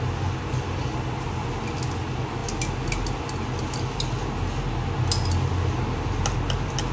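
Scattered light clicks and taps of fingers handling an opened iPhone 7's screen and frame, over a steady low hum.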